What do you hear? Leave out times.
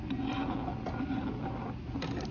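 Scattered metallic clicks, knocks and rubbing from hands working stainless lifeline hardware on a boat's stanchions.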